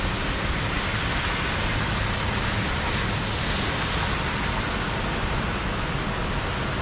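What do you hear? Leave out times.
Heavy rain pouring steadily, with wind rumbling on the microphone.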